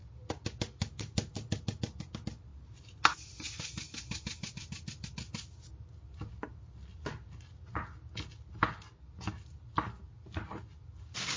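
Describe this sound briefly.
Kitchen food-prep sounds: quick runs of utensils clicking and clinking against dishes.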